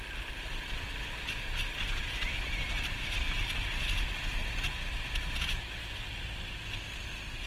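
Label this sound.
motorcycle engine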